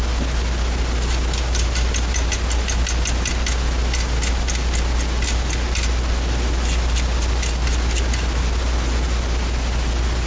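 Hand ratchet clicking in three short runs of quick, even clicks as bolts are run in, over a steady low hum.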